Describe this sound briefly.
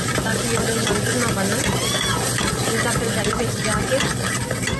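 Steel spoon stirring and scraping a thick onion-tomato masala around a steel pot, with frequent small clicks against the metal, over steady sizzling as the masala fries.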